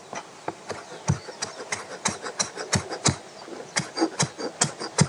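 Kitchen knife mincing fresh cilantro on a cutting board: a quick run of light, sharp taps, about three or four a second, starting just under half a second in.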